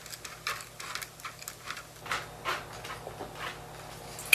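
Eating at the table: scattered soft clicks and taps of a fork on a plate and of chewing, with one sharper click near the end, over a low steady hum.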